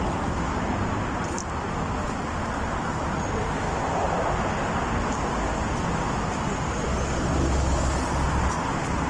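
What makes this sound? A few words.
traffic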